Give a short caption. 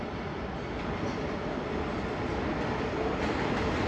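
New York City Subway train running through the station on its rails, a continuous rumble and roar with occasional wheel clacks over rail joints.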